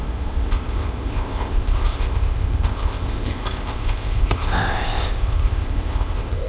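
A puppy eating kibble from a bowl: scattered clicks and crunches, with a denser clatter about four and a half seconds in, over a steady low rumble.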